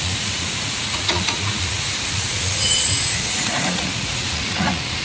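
Mattress tape edge machine's sewing head stitching binding tape onto a mattress edge, a steady running hum with an even pulse.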